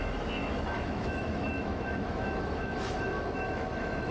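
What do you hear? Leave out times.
Diesel freight locomotive's multi-tone air horn sounding a string of long blasts with short breaks between them, over the low rumble of the passing train.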